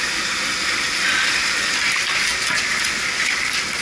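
Steady hiss, with a few short scrapes and knocks from a heavy 15-ton Trane refrigeration compressor being slid by hand across a concrete floor, mostly in the second half.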